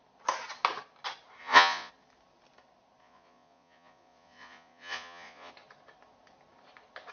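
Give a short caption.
Small paperboard box being handled and opened by hand: scattered clicks, taps and rustles of card and thin plastic packaging.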